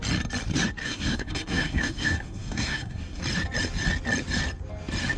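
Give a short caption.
Steel hoof knife scraping and paring the dirt-packed sole of a horse's hoof, in quick runs of short rasping strokes with brief pauses.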